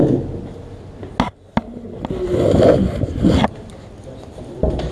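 Handling noise on a camera held against the body: cloth rubbing and scraping over the microphone, with several sharp clicks and knocks and a longer rustling swell in the middle.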